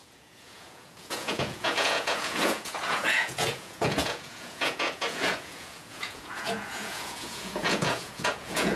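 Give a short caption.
Tools and metal parts being handled during a snowmobile drivetrain teardown: rapid clinks, taps and knocks in three long flurries with short pauses between.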